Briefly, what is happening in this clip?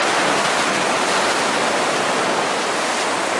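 Sea waves washing onto a shore: a steady rushing hiss that swells and eases several times as waves break.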